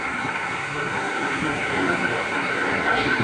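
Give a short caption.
An electric multiple-unit (EMU) suburban train pulls away from a station, its electric traction motors giving a whine that climbs in pitch in steps as it gathers speed. The whine sits over the rumble of the wheels on the rails and grows louder as the motor coaches pass close by.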